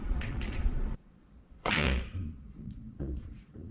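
A pool cue tip striking a ball for a medium-speed bank shot: one sharp crack about two seconds in, followed by fainter knocks as the ball comes off the cushions.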